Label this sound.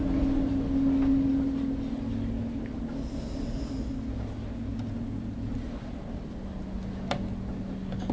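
screwdriver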